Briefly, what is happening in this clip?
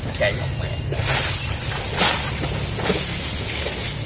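Rustling of leaves and stems as people push and step through dense undergrowth, over a steady low rumble, with faint distant voices.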